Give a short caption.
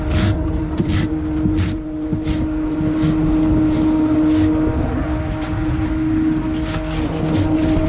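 Mussel-farming boat's engine and deck machinery running steadily: a constant hum over a low rumble, with scattered sharp clicks and knocks.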